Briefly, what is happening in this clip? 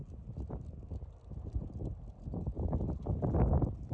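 Footsteps on a concrete walkway as a person walks a dog on a leash, with wind rumbling on the microphone.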